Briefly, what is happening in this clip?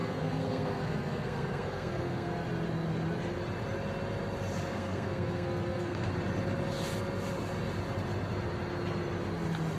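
LiAZ-5292.65 city bus's diesel engine and drivetrain running while the bus drives, heard from inside the passenger cabin over road noise.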